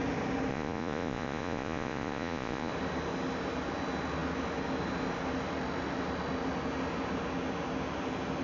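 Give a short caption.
Mercedes-Benz O500-U city bus's OM 926 LA inline-six diesel engine running steadily under way.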